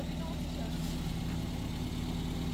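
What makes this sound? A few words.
truck engine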